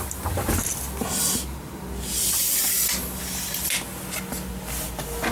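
Steel tape measure retracting: about a second of building hiss as the blade slides back into its case, ending in a sharp snap, with another click just under a second later.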